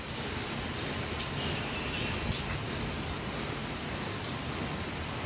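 Steady hum of road traffic from a nearby expressway, with a few faint ticks.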